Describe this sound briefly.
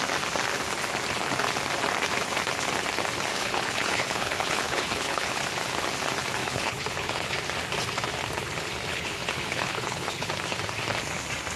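Steady rain falling on leafy garden plants: an even hiss made of many small drops hitting leaves.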